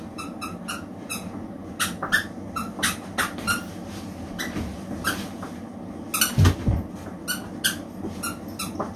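Springer Spaniel puppy digging and rummaging in a fabric toy basket: irregular scratching, rustling and scraping, with a louder bump about six and a half seconds in as the basket shifts.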